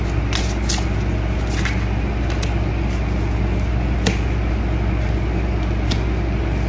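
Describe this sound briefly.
Steady low room hum and hiss, with a handful of faint, short clicks scattered through it.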